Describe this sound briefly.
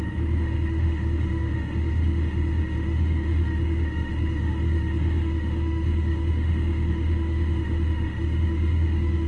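Motorcycle engine idling steadily at an even pitch.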